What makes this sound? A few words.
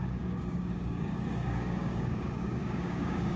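tractor engine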